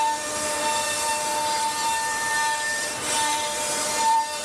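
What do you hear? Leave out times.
CNC router spindle milling a curved cut into a wooden door panel: a steady whine with higher overtones over the hiss of cutting.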